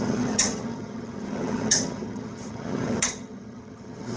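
Hammer blows on steel plug-and-feather wedges set in a drilled line along a stone block, three sharp strikes about a second and a quarter apart, driving the wedges to split the stone by hand.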